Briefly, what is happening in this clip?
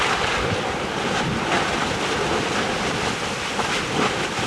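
Erta Ale's lava lake churning and spattering: a steady rushing like surf, with occasional crackles.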